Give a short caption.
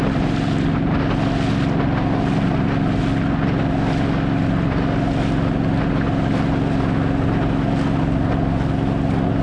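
Motorboat engine running steadily under way.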